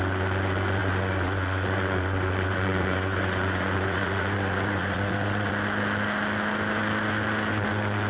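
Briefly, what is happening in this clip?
Haynes Roadster kit car's 1.8-litre engine at full speed on track, heard from the open cockpit under heavy wind noise. The engine note eases off.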